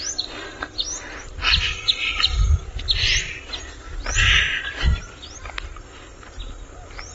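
Birds chirping faintly in short, rising calls scattered throughout, with a few low rumbles in the middle.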